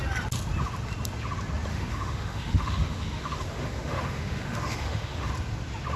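A bird calling over and over, each call a quick run of three short notes, about three calls every two seconds, over a low background rumble. A single thump comes a little under three seconds in.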